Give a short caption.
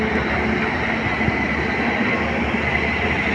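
Caterpillar long-reach excavator's diesel engine running steadily as the boom works, a low drone with a steady high whine over it.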